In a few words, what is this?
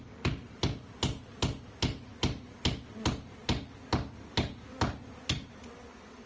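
hammer and chisel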